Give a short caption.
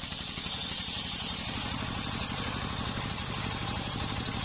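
Homemade engine-driven circular sawmill running steadily while its blade rips a mahogany log lengthwise: a constant engine drone under a high whine from the blade cutting the wood.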